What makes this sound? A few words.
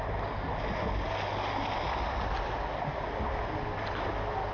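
log flume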